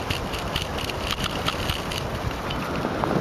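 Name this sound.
bicycle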